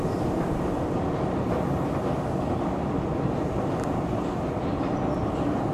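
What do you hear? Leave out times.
Long subway escalator running during a ride down: a steady mechanical rumble and hum from the drive and moving steps.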